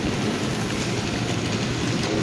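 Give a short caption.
N-scale model freight train behind a Kato F7 locomotive set, running on T-Trak module track.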